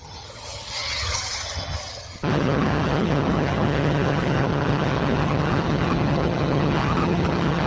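Heavy wind buffeting on the microphone of a dirt bike ridden at about 61 km/h. It is a loud, even rushing roar that starts abruptly about two and a half seconds in and cuts off near the end.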